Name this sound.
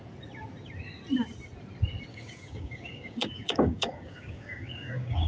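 clicks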